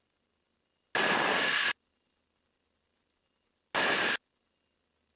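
Two short bursts of static from an aircraft's VHF radio, each cutting in and out abruptly as the squelch opens with no voice on the frequency: a longer one about half a second in and a shorter one about three and a half seconds in. Between them the channel is near silent.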